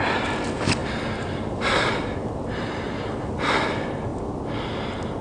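A man breathing heavily: three loud breaths about two seconds apart, with a short click about half a second in.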